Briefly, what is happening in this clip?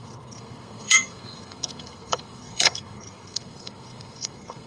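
A few sharp metal clicks and clinks of a hand tool against a motorcycle engine case at an oil plug.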